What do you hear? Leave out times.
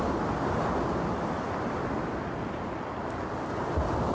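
Small waves breaking and washing over a pebbly beach.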